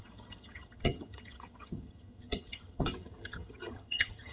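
Someone chewing a mouthful of glass noodles from boat noodle soup, just slurped up: a few short, wet mouth smacks and clicks at uneven intervals.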